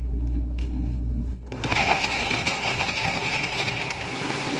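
Countertop blender with a glass jar switches on a little under two seconds in and runs steadily, grinding sliced carrots with oil and water into a puree.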